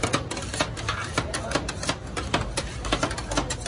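Metal spatulas clicking and scraping on a stainless-steel rolled-ice-cream cold plate as they chop a green ice-cream mixture while it freezes. The clicks come in a quick, irregular clatter, several a second.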